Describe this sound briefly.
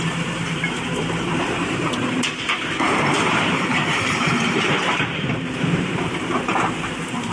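SANY crawler excavator's diesel engine running under load while its steel bucket digs into and scoops broken quarry rock, stones scraping and clattering against the bucket and each other in irregular bursts.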